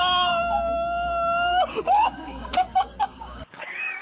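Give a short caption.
A person shrieking: short high cries.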